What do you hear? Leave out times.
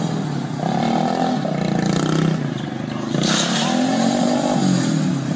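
Motorcycle engines running and revving across three short clips cut together.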